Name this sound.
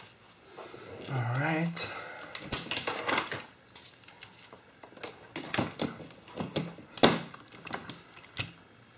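BNC connector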